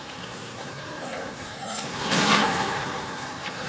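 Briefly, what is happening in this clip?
Road traffic at a roadside: vehicles running and passing, with people's voices in the background.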